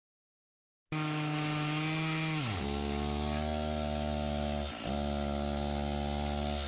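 Silence, then a Stihl chainsaw starts abruptly at high revs, cutting into a concrete slab. About a second and a half later its pitch drops as the engine bogs under load, and twice more it sags briefly and picks back up. This is the chain binding in the cut, a chain that keeps locking up.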